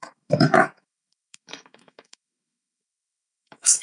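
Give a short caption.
Wire cutters working a green single-core electrical wire, cutting and stripping its insulation: scattered sharp clicks and crunches.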